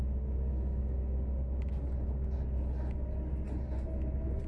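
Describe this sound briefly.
Inside a trolleybus.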